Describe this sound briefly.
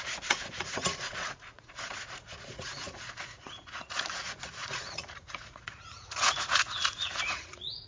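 Kitchen knife sawing through crusty baguette-style bread rolls on a wooden chopping block: the crust crackles in repeated bursts of short strokes.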